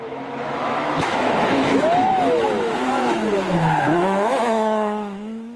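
Rally car passing close at full attack on a tarmac special stage, its engine revving hard as it grows loud and fades. The engine note falls sharply about four seconds in as it brakes for the corner, then climbs again as it accelerates away.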